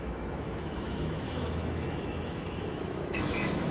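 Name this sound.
traffic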